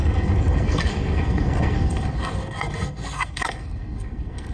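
A knife cutting through the crisp crust of deep-fried chicken, which crunches and crackles in a few short, sharp snaps, the last ones clustered near the end.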